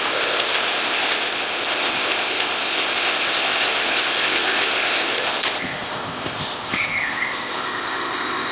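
A steady engine-like hum that drops away after a sharp click about five and a half seconds in. After that it is quieter, with one short high chirp near seven seconds.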